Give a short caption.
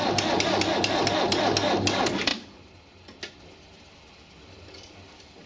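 Electric starter cranking the cold UTB-Fiat 445 DT tractor's four-cylinder diesel at −15 °C, with a rhythmic chug.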